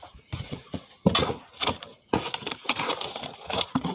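Clear plastic packaging crinkling and rustling in irregular bursts as a plastic appliance is handled, with a few light clicks and knocks.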